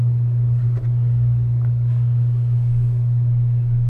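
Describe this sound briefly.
Steady low electrical hum.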